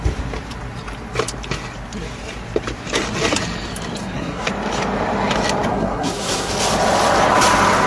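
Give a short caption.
Handling of a foam takeout container and a plastic takeout bag.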